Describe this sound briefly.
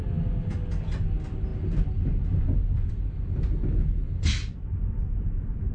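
ABe 4/12 'Saphir' electric railcar running, with steady rumble and wheels clicking over rail joints.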